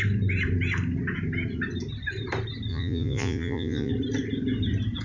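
A chick (young chicken) peeping in a quick string of short high calls that thins out after about a second and a half. A steady low hum runs underneath, with two sharp clicks partway through.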